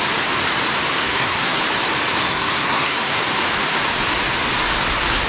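Waterfall rushing: a steady, even rush of falling water that eases slightly near the end.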